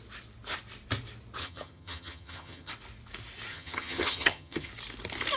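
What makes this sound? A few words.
slime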